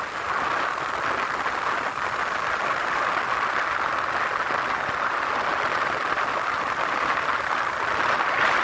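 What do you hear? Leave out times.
Wind rushing over a phone microphone held out of a moving car's window, mixed with tyre and road noise.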